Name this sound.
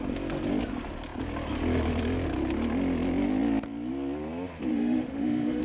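dirt bike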